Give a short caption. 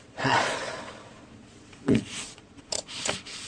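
Typing on a computer keyboard.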